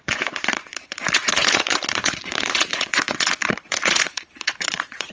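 Plastic packaging bag of a foam squishy toy crinkling as hands turn and squeeze it, in rapid, irregular crackles that come and go.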